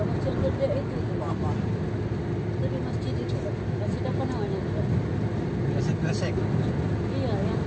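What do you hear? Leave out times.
Car cabin noise at highway speed: a steady low rumble of tyres on the road and the engine, holding an even level throughout.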